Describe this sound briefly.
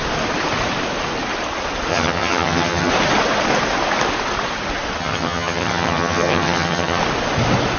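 Ocean surf.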